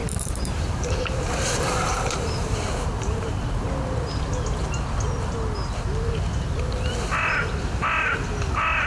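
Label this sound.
crow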